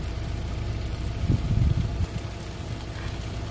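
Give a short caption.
A steady engine-like hum running unchanged, over a light hiss.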